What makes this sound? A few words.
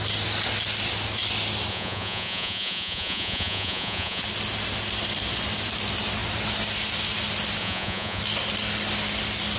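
welding arc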